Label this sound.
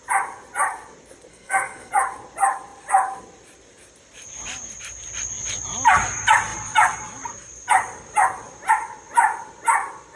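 dog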